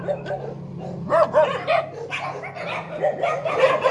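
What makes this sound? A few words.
dogs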